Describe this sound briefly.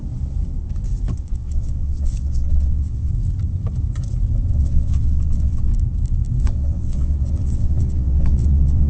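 Car engine and tyre rumble heard from inside the cabin.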